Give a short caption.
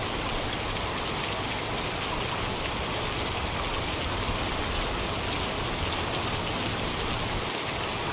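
Steady rain falling.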